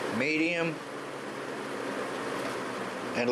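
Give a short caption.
Old metal box fan switched on with its knob.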